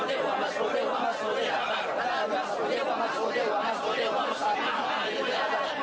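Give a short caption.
A congregation of men chanting Arabic Maulid verses in praise of the Prophet together, many voices overlapping into one dense, steady chorus.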